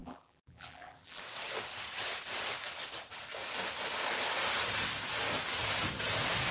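Plastic bubble wrap rustling and crinkling as it is handled and pulled out of a packing box, growing louder about three and a half seconds in.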